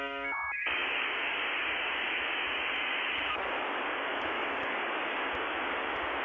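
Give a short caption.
Dial-up modem handshake over a phone line.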